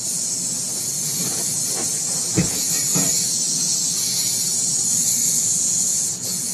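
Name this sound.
yo-yo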